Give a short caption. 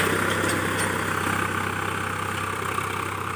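Tractor diesel engine running steadily.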